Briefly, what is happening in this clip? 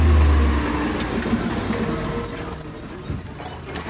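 Green LNG-fuelled Labrie Automizer garbage truck working.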